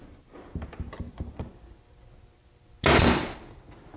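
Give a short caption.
Pneumatic brad nailer tacking half-inch brads into a wooden ring.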